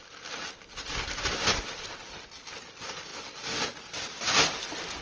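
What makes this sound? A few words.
plastic bag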